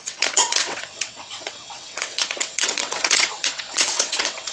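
Plastic snack bag crinkling on and off, with quiet sharp rustles and clicks, as hands work at tearing open a bag that is hard to open.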